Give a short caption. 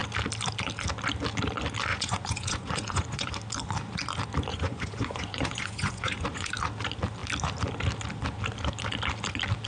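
Close-miked chewing of raw filefish sashimi.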